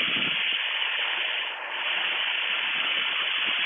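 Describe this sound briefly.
Steady in-flight cockpit noise of a Piper Comanche 250: the engine and the airflow blend into an even, thin hiss with no distinct engine tone.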